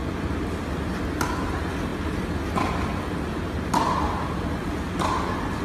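Tennis rally: a tennis ball struck back and forth with rackets, five sharp hits a little over a second apart, the loudest about three and a half seconds in, each echoing briefly in the hall.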